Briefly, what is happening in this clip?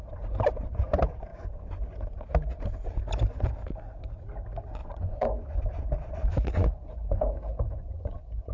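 Water churning and rumbling around a capsized 49er skiff, heard muffled through an underwater action camera.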